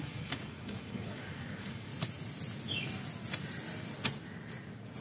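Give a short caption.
Fish scales being scraped off against the blade of a bonti, the curved floor-mounted cutting blade.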